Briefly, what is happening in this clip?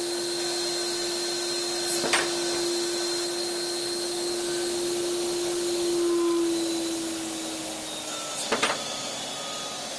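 FoxAlien HFS-800 HEPA vacuum motor running at full power with a steady hum and high whine, air rushing through the hose as it holds a metal block on the nozzle.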